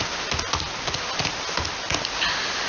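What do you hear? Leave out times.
Computer keyboard typing.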